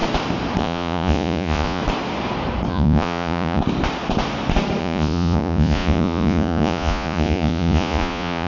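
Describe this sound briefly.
A long string of firecrackers, a 10,000-shot cracker garland, going off in one continuous, rapid crackle of bangs with no break.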